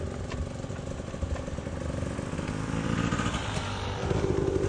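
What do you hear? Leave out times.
Dirt bike engine revving up and down while being ridden, with rattles and knocks from the bike over rough ground.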